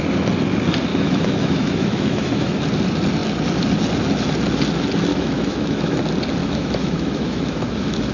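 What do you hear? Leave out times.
Steady running noise of a model railway wagon rolling along the track, picked up by a camera riding on the wagon, with faint scattered clicks.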